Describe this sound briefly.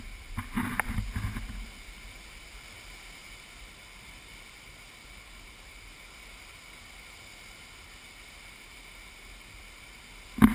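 Muddy flash-flood water rushing past as a steady low rush.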